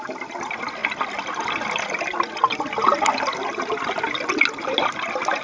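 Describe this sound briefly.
Scuba regulator heard underwater through the diver's own breathing: two long stretches of bubbling exhaust as the diver breathes out.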